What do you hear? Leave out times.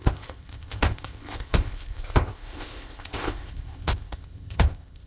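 Freshly caught hilsa being handled in a plastic fish crate on a wooden boat.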